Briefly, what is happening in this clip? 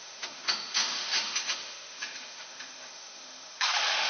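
Metal clinks and knocks of steel parts being handled as the clamping hex nut and top plate are undone and lifted off a union-nut grinding fixture.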